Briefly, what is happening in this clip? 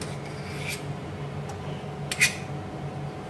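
A spoon scraping out ghee and dropping it into a nonstick frying pan.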